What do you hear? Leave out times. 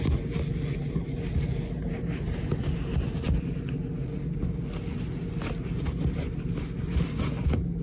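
A steel needle and yarn are drawn through the foundation threads of an antique Turkish Oushak carpet during hand reweaving, making faint scratchy rubbing and scraping with a few sharp ticks. A steady low hum runs underneath.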